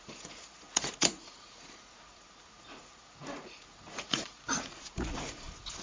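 Fluffy shaving-cream slime being poked, folded and squeezed by hand, with two sharp pops of trapped air a little over half a second in and a run of softer squishing and crackling pops from about halfway on.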